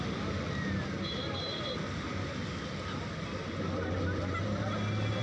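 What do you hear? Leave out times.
Floodwater rushing and churning through a street in a steady roar, with traffic noise, vehicle horns sounding now and then, and people's voices calling over it.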